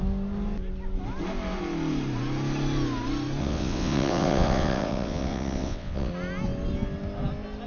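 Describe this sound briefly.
Rally cars accelerating hard out of a chicane one after another, engines revving up through the gears with quick gear changes.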